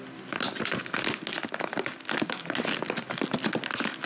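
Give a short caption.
A plastic pouch of Kinetic Sand crinkling and crackling as it is handled and torn open.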